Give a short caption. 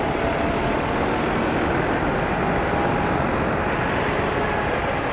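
Steady city street traffic noise.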